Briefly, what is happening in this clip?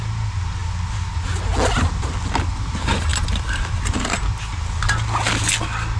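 Metal cookware and utensils being handled as breakfast is set up.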